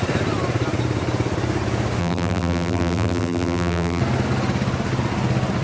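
ATV (quad bike) engine running steadily at low speed while wading through a shallow stream.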